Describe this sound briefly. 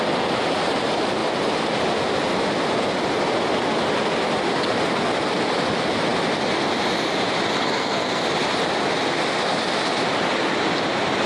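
Steady, even rush of ocean surf breaking on a rocky shore.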